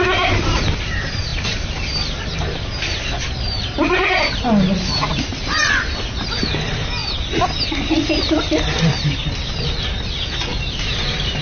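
Goats bleating, a handful of short calls at intervals, against a quiet background with faint repeated high bird chirps.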